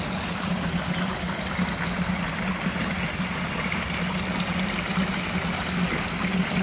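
Small garden stream flowing steadily over rocks, a continuous trickling rush of water.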